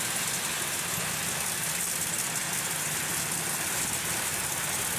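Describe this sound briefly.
Kubota DC-105X combine harvester running steadily under load as it cuts and threshes lodged, flattened rice: its diesel engine with the cutter and threshing drum working.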